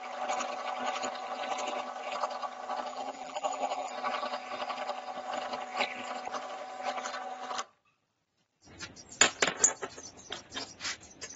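Bench drill press running steadily as its twist bit bores through a steel tube, a steady motor hum with a light rasp of cutting. It cuts off about seven and a half seconds in, and after a second of silence come several sharp clicks and taps, the loudest two just after it.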